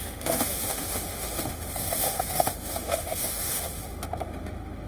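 Rustling and knocking of a clear plastic tub of small apples handled close to the microphone, with many short scrapes and taps that thin out near the end, over the steady low hum of a car engine idling.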